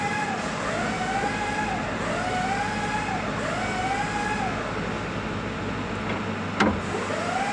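Metal-on-metal squeal of a VMC drawbar being twisted back and forth by hand inside the spindle bore. It comes as a rising, held and falling squeal about once a second, four times, then one longer squeal near the end, with a sharp click just before it and a steady machine hum underneath.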